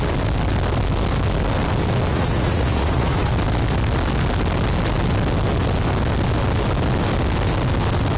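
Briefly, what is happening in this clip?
Harsh noise wall: a loud, unchanging wall of dense distorted static, heaviest in a low rumble, with no rhythm, pitch or change.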